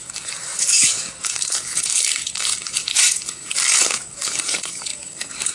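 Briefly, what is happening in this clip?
Foil wrapper of a trading card pack crinkling and tearing as it is opened by hand.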